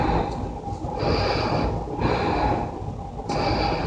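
A woman breathing slowly and deeply, with three or four audible breaths in and out, each about a second long, and short pauses between them.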